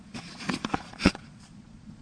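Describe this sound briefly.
Handling noise as a chest-held camera rubs against clothing.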